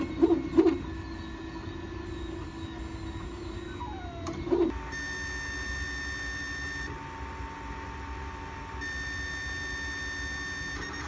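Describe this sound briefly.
Three desktop 3D printers printing in turn. First a MakerBot Replicator.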